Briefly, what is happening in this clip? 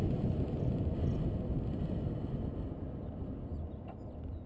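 Car pulling away and driving along a road: engine and rushing road and wind noise build as it gathers speed.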